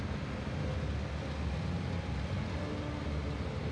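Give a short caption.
Steady low rumble of aircraft engines from a C-17 Globemaster III's four turbofans and a C-47 Skytrain's two radial piston engines flying past together in formation.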